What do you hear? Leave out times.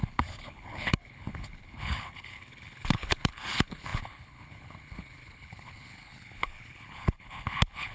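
Close rustling, bumping and knocking of the rider's gear and clothing against a helmet-mounted camera, with wind buffeting the microphone.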